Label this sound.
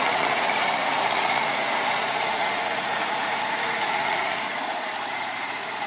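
tractor engine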